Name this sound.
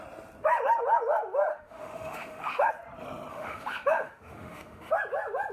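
dog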